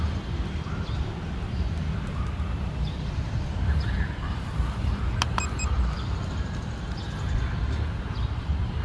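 Outdoor background noise made up of a low, fluctuating rumble, with one sharp click about five seconds in.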